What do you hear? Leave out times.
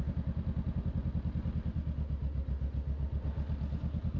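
Honda Rebel 500's parallel-twin engine running at low revs with a steady pulse.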